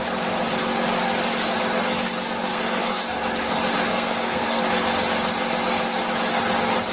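An oxygen-spray facial beauty machine running: a steady pump hum with a constant hiss over it, unchanging throughout.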